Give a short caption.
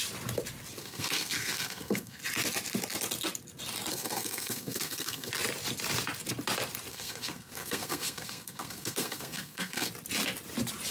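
Clear plastic stretch wrap crinkling and ripping as it is cut with a utility knife and pulled off a pair of motorcycle wheels, in irregular bursts.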